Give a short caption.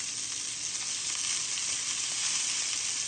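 Hanger steak searing in a hot cast-iron skillet: a steady sizzle of fat and juices that grows slightly louder.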